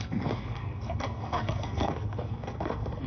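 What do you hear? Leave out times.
Clear plastic drink cup and takeout container being handled.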